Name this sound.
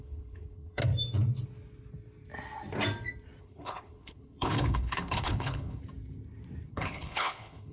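firewood logs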